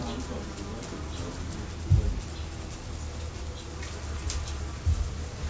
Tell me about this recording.
greenhouse, Estonian talk, insects buzzing